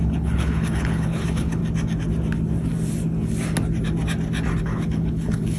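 A flat metal scratcher tool scraping the coating off a lottery scratch-off ticket in many quick, faint strokes.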